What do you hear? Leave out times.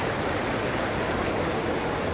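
Water fountain jets splashing into a stone basin: a steady, loud rush of falling water.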